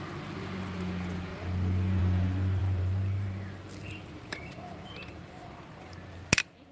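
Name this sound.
spoon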